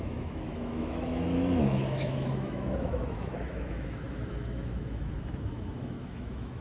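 A motor vehicle passing by: its engine note grows louder for about two and a half seconds, drops in pitch as it goes past, then fades slowly.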